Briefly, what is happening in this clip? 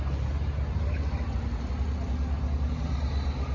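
Street traffic with a car engine running close by: a steady, continuous low rumble.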